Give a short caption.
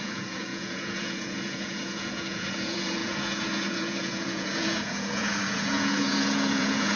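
John Deere 6215R tractor's six-cylinder diesel engine running steadily under working load, growing louder as the tractor comes closer and passes. Its note shifts in pitch a few times.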